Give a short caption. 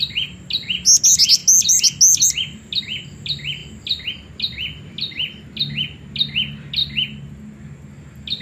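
Female black-winged flycatcher-shrike (jingjing batu) calling.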